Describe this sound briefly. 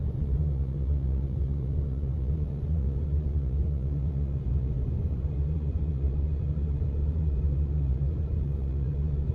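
Steady low rumble inside the passenger cabin of an Embraer 175 airliner on final approach: the noise of its twin turbofan engines and the airflow over the fuselage, unchanging throughout.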